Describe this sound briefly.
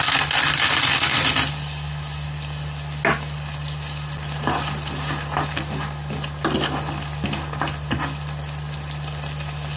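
A spatula stirring and scraping sugar syrup in a nonstick pan, with quick clicks and taps.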